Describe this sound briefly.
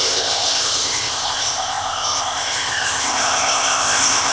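Motor-driven high-pressure agricultural spray pump running steadily.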